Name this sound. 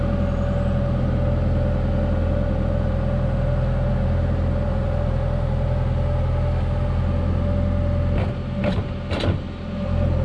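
excavator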